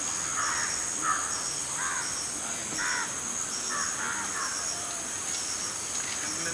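Steady high-pitched drone of insects, with a string of short bird calls, about one a second, over it.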